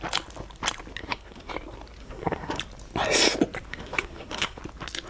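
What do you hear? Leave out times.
A person biting and chewing soft, sauce-coated food, with wet mouth sounds and bites coming at irregular intervals.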